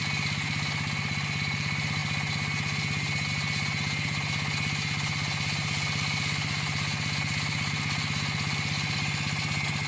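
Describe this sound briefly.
38 hp diesel engine of a tracked concrete floor saw running steadily under load while its wet diamond blade cuts through a concrete slab.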